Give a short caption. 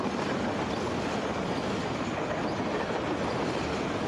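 Freight cars of a long mixed freight train rolling past at speed close by: a steady, loud rumble and rattle of wheels and car bodies, with wheels clicking over rail joints.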